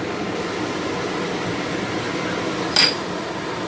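Steady background hum, then about three seconds in a single sharp metallic clink against a large stainless-steel soup pot.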